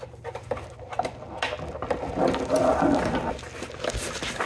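Light plastic clicks and handling rattle from a Craftsman Versastack tool set's plastic drawer as its side release levers are pushed down and the drawer is worked outward: a few sharp clicks over the first two seconds, then a rustle of handling.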